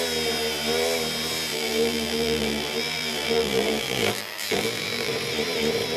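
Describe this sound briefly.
Milwaukee angle grinder with an abrasive cut-off disc grinding through quarter-inch steel plate. Its motor note wavers up and down under load over a gritty hiss.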